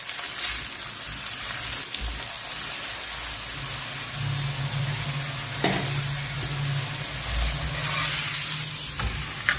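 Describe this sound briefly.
Mooli paratha frying in oil on a nonstick tawa, sizzling steadily.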